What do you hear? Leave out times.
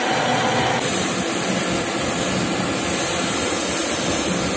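Metal lathe running steadily, its spindle turning a small steel valve part against a cutting tool with coolant flowing, a steady machine hum with whining tones.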